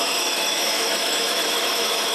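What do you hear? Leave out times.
Waterfall-spout faucet running in a steady stream into a vessel sink.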